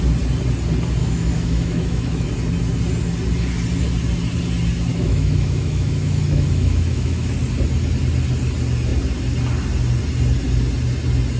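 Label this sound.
motor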